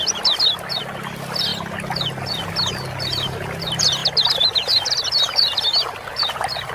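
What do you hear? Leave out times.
Several kecial kuning white-eyes giving rapid, overlapping 'ciak-ciak' chip calls in busy bursts, over a steady background of running water.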